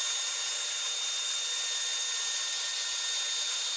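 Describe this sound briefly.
CNC router spindle running at a steady high-pitched whine while its bit cuts along the edge of a wooden pistol-grip blank, with a hiss of cutting underneath.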